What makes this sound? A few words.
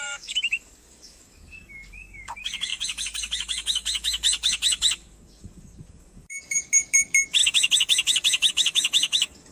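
myna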